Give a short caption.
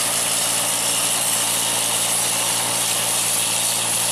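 Model 1545 crawler-track rice combine harvester working through standing paddy: a steady engine drone with the continuous rush of the cutter and threshing drum.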